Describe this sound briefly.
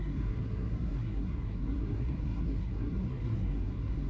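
Steady cabin noise inside a jet airliner on approach: a low rumble of engines and rushing air, with a faint steady high whine.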